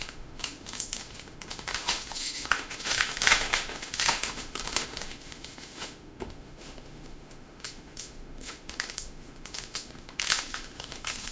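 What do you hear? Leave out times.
Plastic-foil trading card pack wrappers being torn open and crinkled by hand in irregular rustling bursts.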